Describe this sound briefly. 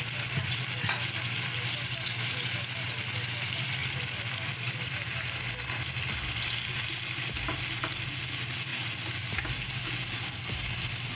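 Pork, onions and freshly added shrimp paste sizzling steadily in a stainless steel frying pan while a spatula stirs them, with a few light knocks of the spatula on the pan. A steady low hum runs underneath.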